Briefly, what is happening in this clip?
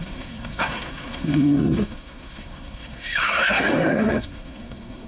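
A wounded unicorn crying out in pain, voiced with horse sounds.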